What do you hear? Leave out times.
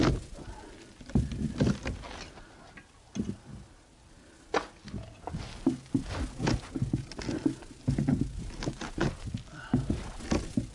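Hammer blows on OSB wall sheathing, knocking out a sawn-out rectangle for a gable vent opening.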